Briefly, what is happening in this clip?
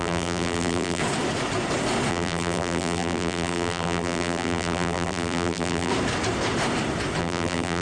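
Loaded container flat wagons of a freight train rolling past, a steady rolling clatter of wheels on the rails.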